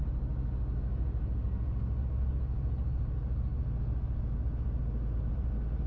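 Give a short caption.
Shacman X3000 heavy diesel truck driving, heard from inside the cab as a steady low engine drone with road noise.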